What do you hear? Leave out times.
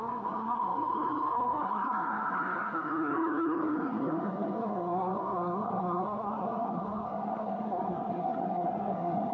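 Eerie atmospheric soundtrack.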